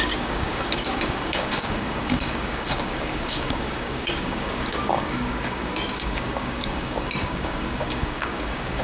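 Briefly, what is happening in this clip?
Spoon and fork clicking and scraping against a child's bowl of spaghetti in irregular sharp taps, with the soft slurping of noodles being sucked up.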